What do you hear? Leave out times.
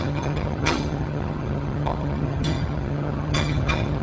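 A handful of light, irregular clicks and ticks as a Harley-Davidson Sportster's spring-loaded front fork tube cap is unscrewed by hand.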